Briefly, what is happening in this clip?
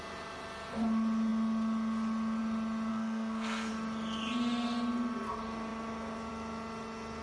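Vertical hydraulic fibre baler running: its electric motor and hydraulic pump give a steady hum.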